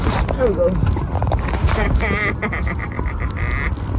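Short, high-pitched, wavering vocal squeals about two seconds in and again near the end, over wind and rubbing noise on the microphone.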